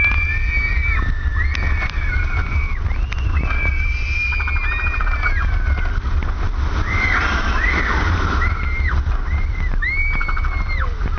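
Riders on an inverted roller coaster screaming: many long, high, held screams overlapping throughout, over heavy wind buffeting on the microphone and the rumble of the moving train.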